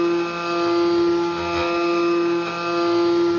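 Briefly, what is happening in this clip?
Foxalien WM3020 CNC spindle turning a 5 mm three-flute end mill at 10,000 rpm while it mills a pocket in aluminium on an adaptive toolpath.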